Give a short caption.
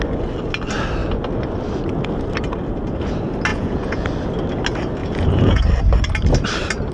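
Wind buffeting the microphone in a steady rumble.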